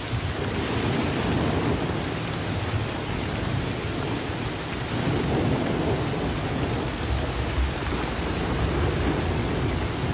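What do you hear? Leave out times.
Steady heavy rain with low rolling thunder, the rumbles swelling and fading several times.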